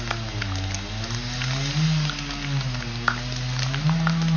Adomynė, Lithuania, abandoned school
Abandoned school building. Waterdrops from the roof and chainsaw on the other side of the street
Panevėžio apskritis, Lietuva, 26 February 2022